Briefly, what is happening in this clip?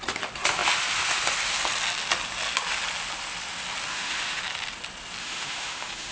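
Uncooked long-grain rice pouring from a bag into a large glass bowl: a steady rustling hiss of grains with fine clicks.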